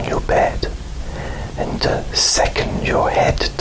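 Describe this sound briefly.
A person whispering in soft phrases broken by short pauses, with strong hissing on the s sounds.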